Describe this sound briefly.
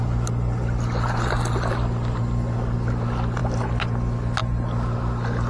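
Zebco 33 spincast reel being cranked to bring in a hooked bass, a steady low whir, with a few sharp clicks.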